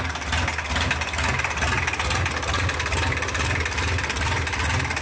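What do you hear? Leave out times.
Side-by-side buggy's engine idling steadily through a short, open vertical exhaust stack.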